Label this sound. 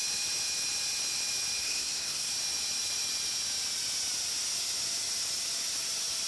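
die grinder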